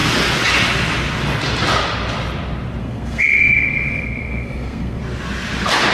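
Ice hockey referee's whistle blown once: a single high, steady blast about three seconds in that fades over a second or so. A few faint knocks come earlier, and a loud sharp bang near the end echoes through the rink.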